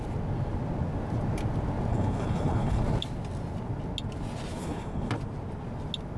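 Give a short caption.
Radalert Inspector Geiger counter clicking at random intervals, about eight sharp clicks, at a background-level count that shows no detectable radioactivity in the sample.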